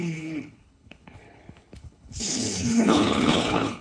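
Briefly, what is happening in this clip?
A boy snoring loudly through his open mouth.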